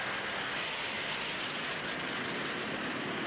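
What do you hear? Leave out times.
Loud, steady engine roar with a rushing hiss.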